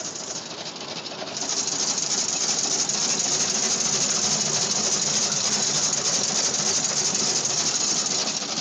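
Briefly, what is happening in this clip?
Rumley OilPull tractor engine running steadily with a rapid mechanical clatter.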